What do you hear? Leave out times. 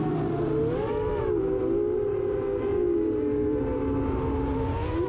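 Small multirotor drone's motors and propellers whining up close, several close pitches that sag and rise again as the throttle changes.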